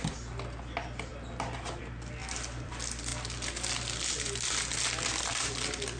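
Foil wrapper of a Topps Chrome trading-card pack crinkling as the pack is handled and torn open, the crinkling loudest about four to five and a half seconds in.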